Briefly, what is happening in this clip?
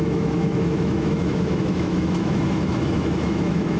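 Steady cabin noise of a Boeing 777-300 airliner taxiing: a low rumble from the engines and rolling undercarriage, with a thin steady high whine.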